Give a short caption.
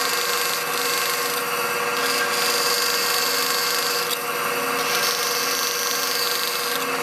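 Bandsaw running with a steady hum as its blade cuts into a solid cherry board along the dovetail layout lines.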